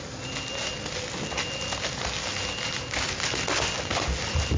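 Bubble-wrapped parcel being handled and turned over, its plastic wrap crinkling faintly, with a couple of sharp crackles and dull thuds near the end.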